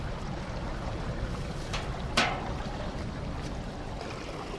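Floodwater rushing steadily along a rain-swollen paddy-field channel, with one short sharp knock about two seconds in and a fainter one half a second before it.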